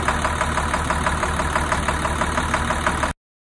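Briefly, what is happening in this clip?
Navistar DT466E inline-six diesel engine running steadily with a continuous knock, caused by a fuel injector stuck open.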